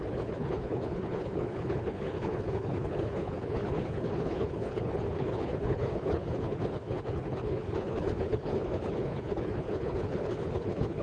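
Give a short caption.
Steady rushing wind and road noise from riding a motorcycle at motorway speed.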